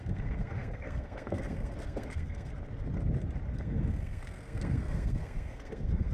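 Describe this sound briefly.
2019 Marin Bobcat Trail 5 hardtail mountain bike riding over a dirt singletrack: tyre rumble and wind on the helmet camera, swelling and fading with speed, with small rattles over bumps and one sharp knock late on.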